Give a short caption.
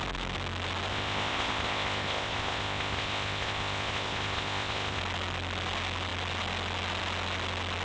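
Align T-Rex 450 electric RC helicopter heard from its own onboard camera: a loud, steady drone of the main rotor and motor.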